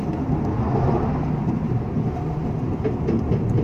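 Mitsubishi Mirage car driving along, heard from inside the cabin down by the pedals: a steady low rumble of road and engine noise.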